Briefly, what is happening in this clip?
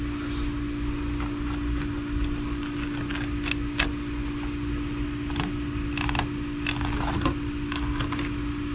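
Scattered small clicks, taps and scrapes of a fillet knife working along a flounder's bones, over a steady low hum.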